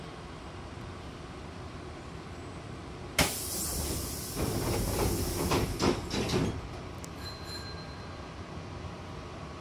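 Sliding passenger doors of a Hankyu train closing. After a steady low hum, a sudden loud hiss starts about three and a half seconds in, and then the door leaves slide shut with a few knocks as they meet and seal, followed by a brief faint high tone. The steady hum of the standing train returns.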